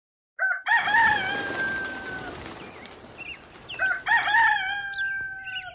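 Rooster crowing twice, each crow a short rising start and then a long held note.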